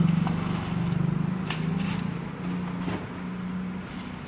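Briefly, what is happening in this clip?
A motor vehicle engine running steadily close by.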